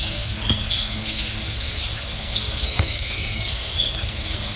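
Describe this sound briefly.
Small birds chirping in woodland over a low steady rumble.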